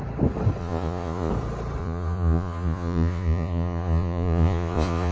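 Motor scooter's engine running steadily while riding, with wind rumbling on the microphone. A single sharp click about five seconds in.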